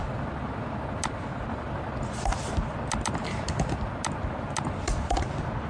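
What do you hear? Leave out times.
Computer keyboard keystrokes, irregular taps and clicks, a few of them louder and sharper, as code is typed and pasted.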